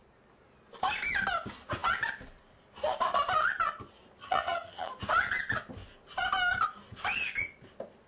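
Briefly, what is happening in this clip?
A toddler laughing in repeated high-pitched bursts of giggles and belly laughs, with short breaks between.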